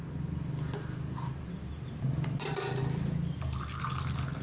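Hot milk poured from a steel tumbler into a cup of coffee decoction, with a couple of sharp clinks of steel vessels about two and a half seconds in. A steady low hum runs underneath.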